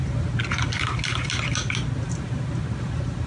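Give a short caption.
Light clicking and tapping of a fork's tines working wet acrylic paint on a stretched canvas, in two quick runs.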